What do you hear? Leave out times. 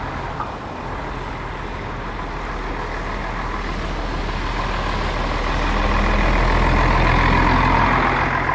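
City street traffic with a heavy motor vehicle passing close by.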